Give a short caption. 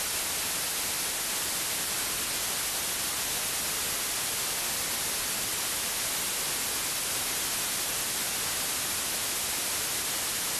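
Loud, steady static hiss like white noise, harsh and brightest in the high end, with no change through its length.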